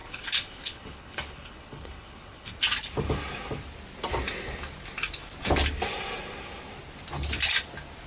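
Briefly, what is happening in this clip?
Irregular light clicks and short scrapes of hand work on electrical cable: stripping the sheath off Romex cable with a dull utility-knife blade.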